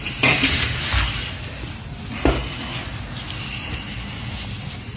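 Boiled, peeled potatoes being broken up and squashed by hand on a steel plate: soft squishing, with two light knocks, about half a second in and again near the middle.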